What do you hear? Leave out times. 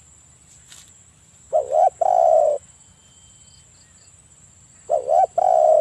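Spotted dove cooing.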